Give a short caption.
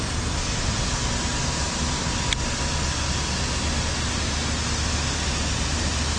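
A steady low mechanical rumble with a constant high-pitched hum over a hiss, unchanging throughout.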